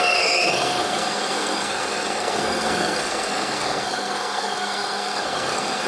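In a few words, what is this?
drill press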